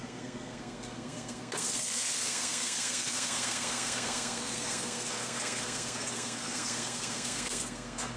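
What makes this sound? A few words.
running water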